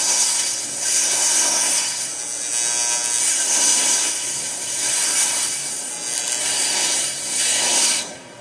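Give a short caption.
AC TIG welding arc on an aluminum bicycle frame, a steady electric buzz with a hiss. The arc cuts off and restarts about half a dozen times.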